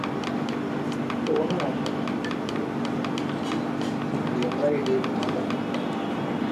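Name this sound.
clapping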